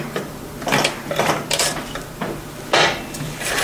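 Consew 229 post-bed industrial sewing machine: a steady motor hum with a handful of irregular clicks and knocks from the needle mechanism and the work being handled. The sharpest click comes about three seconds in.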